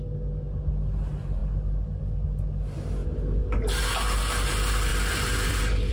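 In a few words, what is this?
water tap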